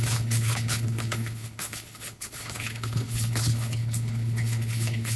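Playing cards being handled and shuffled back into the deck: a quick, irregular run of light card clicks and snaps, over a steady low hum.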